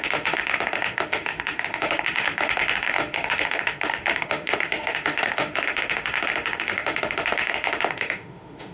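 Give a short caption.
Fast typing on a gasket-mounted Evo80 mechanical keyboard with Oat linear switches on a polypropylene plate and PBT keycaps.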